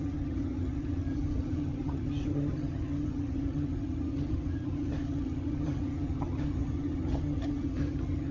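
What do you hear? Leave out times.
A steady machine hum with one held tone, and a few faint light clicks from a worn universal joint rocked back and forth by hand. The joint has play because a needle bearing has come out of one of its cups.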